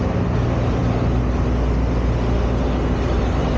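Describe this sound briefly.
A train running along the tracks with a broad rumbling rail noise.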